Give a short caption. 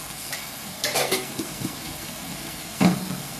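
Chopped onion, tomato and capsicum sizzling steadily in a kadai.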